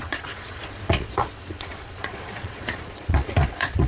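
Very young puppies chewing and tearing at raw meat: faint wet squishes and scattered soft clicks, with a short cluster of knocks about three seconds in.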